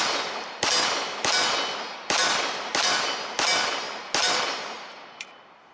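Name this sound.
pistol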